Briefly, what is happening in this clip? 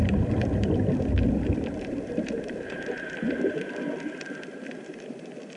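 Scuba diver's regulator breathing picked up underwater through the camera housing.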